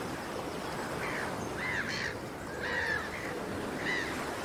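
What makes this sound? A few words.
bird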